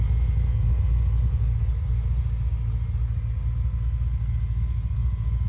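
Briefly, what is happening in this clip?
Supercharged engine of a 1970s Chevrolet donk idling with the car parked: a steady, loud low rumble with faint steady tones above it.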